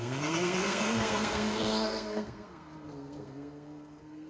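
Škoda Octavia RS's 1.8-litre turbo four-cylinder through a newly made stainless steel exhaust, accelerating hard toward and past: the engine note climbs quickly and is loudest about one to two and a half seconds in, then drops to a lower, quieter note as the car pulls away.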